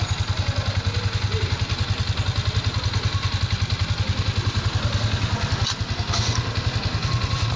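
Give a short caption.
Single-cylinder underbone motorcycle engine idling steadily, an even low putter.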